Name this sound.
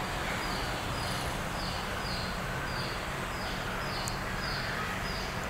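chirping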